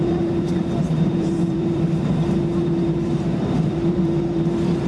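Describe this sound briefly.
Airbus A320 cabin noise on the ground: a steady rumble of the idling engines and cabin air.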